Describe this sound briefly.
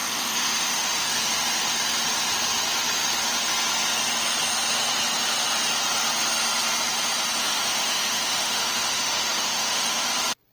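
Electric drill clamped in a jig running steadily at speed, spinning a golf club ferrule on a mandrel while a blade is held against it to shape the ferrule and true it round.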